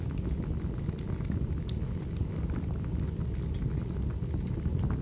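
Fireplace fire burning: a steady low rumble of flames with scattered small crackles and pops.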